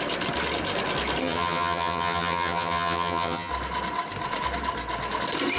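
Hand-cranked Singer 201K sewing machine running, its mechanism making a rapid, even clatter as the needle goes up and down.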